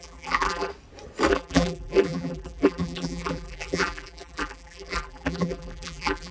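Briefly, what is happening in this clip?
Hard ice being bitten and chewed close to the microphone: a dense, uneven run of sharp crunches and cracks.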